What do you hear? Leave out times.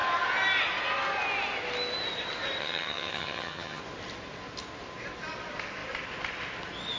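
Tennis rally.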